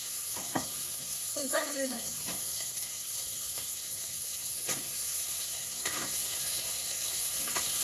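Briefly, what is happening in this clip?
Chopped tomatoes and green chillies sizzling in hot oil in a pressure-cooker pan, with a metal spoon clinking and scraping against the pan as they are stirred.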